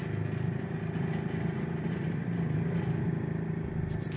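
Engine of a moving road vehicle running steadily at cruising speed, with road noise and a few light rattles about three and a half seconds in.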